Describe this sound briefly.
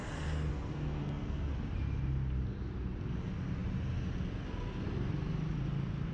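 Wind buffeting the microphone and road noise while riding along a city street.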